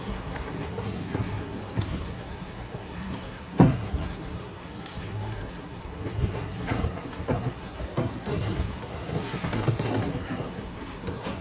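Low rumbling room noise in a church sanctuary, with scattered small knocks and rustles of people and things being moved, and one sharp knock about three and a half seconds in that is the loudest sound.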